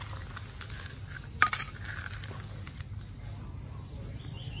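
Enamel plate set down on gravel: one sharp clink about one and a half seconds in, over a faint steady background.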